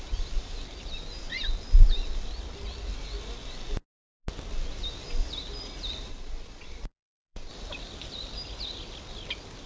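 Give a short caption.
Small birds chirping with short, high calls over a steady background hiss, as picked up by an outdoor nest microphone.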